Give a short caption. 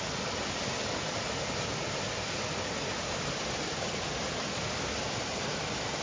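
Forest river rushing over rocks in small cascades: a steady, unbroken rush of water.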